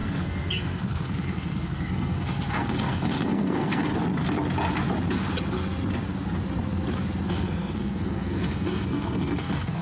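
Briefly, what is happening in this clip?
CAT 320D hydraulic excavator's diesel engine running steadily under work.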